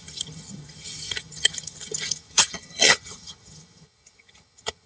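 Raw chicken breast being handled and cut on a wooden board: small wet, sticky sounds and light knife taps, with two loud knocks about two and a half and three seconds in.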